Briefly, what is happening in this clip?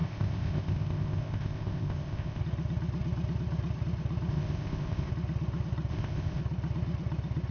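2008 Harley-Davidson Ultra Classic's 96-cubic-inch V-twin being started.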